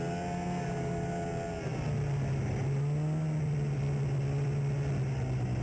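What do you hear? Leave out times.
'02 Arctic Cat Z440 Sno Pro snowmobile's two-stroke twin engine running under way, heard from the rider's seat.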